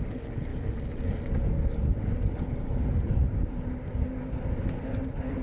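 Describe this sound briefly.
Bicycle being ridden over a rough road: a steady rumble of the tyres with dense rattling from the bike.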